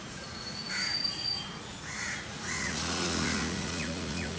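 Crows cawing repeatedly, with a thin high whistle about a second in. A motor vehicle's engine hum joins from about halfway.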